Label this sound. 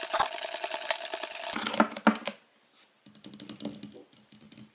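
spoon stirring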